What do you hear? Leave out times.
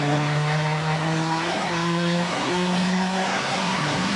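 Kia Elan's 1.8-litre TSD four-cylinder engine and exhaust running under load on a chassis dynamometer. The revs rise briefly, fall back slowly.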